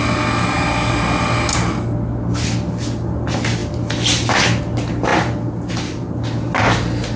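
Massager's DC motor running and turning the kneading heads with a steady whir, cut off with a click about one and a half seconds in as the unit is switched off. A few scattered clicks and knocks follow over a low hum.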